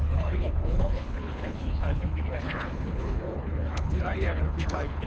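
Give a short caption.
Indistinct voices talking throughout, too unclear to make out words, over a steady low rumble.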